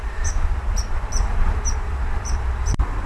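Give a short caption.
A squirrel scolding in alarm at an intruder.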